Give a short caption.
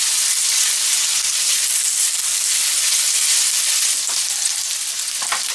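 Thin ground-beef patties sizzling in melted butter in a skillet, a steady hiss of frying.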